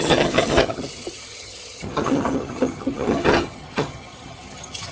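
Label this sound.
sink tap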